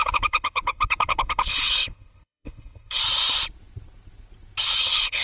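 Barn owls calling in the nest: a rapid twittering run of about a dozen notes a second, then short breathy hisses of about half a second each, repeated four times with gaps between — the hissing, snoring-type begging calls of barn owl chicks.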